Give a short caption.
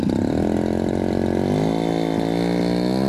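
Engine of a quarter-scale P-51 Mustang model airplane running steadily at low throttle.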